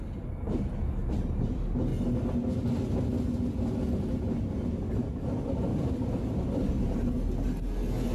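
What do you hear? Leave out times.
GP40-2 diesel locomotive running as it rolls slowly past at the head of a freight train.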